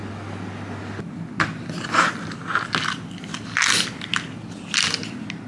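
A low steady hum, then after about a second a string of sharp, irregular clicks and crackles, the loudest about three and a half and four and a half seconds in, as a white plastic weekly pill organizer is handled and its snap lids worked.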